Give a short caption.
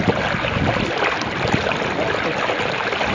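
Steady trickling and splashing of water streaming off a fishing net as it is hauled up out of shallow floodwater.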